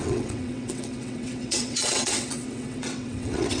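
A metal spoon clinking and scraping against a plastic container as a corn and black bean mix is spooned out, with a short run of clinks near the middle. A steady low hum runs underneath.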